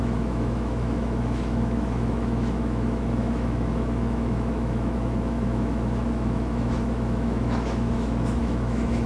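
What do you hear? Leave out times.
Steady low mechanical hum of room tone.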